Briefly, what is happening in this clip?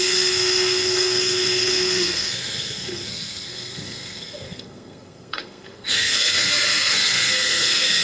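A high-pitched whine like a small power tool's motor, its pitch gliding up and down.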